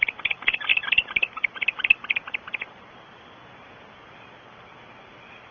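Barn owl twittering: a rapid series of short, high chirps, about seven a second, that dies away about three seconds in, leaving a steady hiss.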